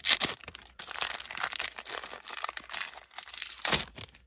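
Wrapper of a 1990 Score baseball card pack crinkling as it is torn open and crumpled in the hands, with a louder crunch about four seconds in before it stops.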